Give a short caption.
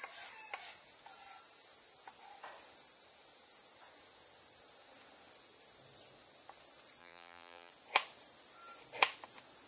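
Insects buzzing in a steady high-pitched drone.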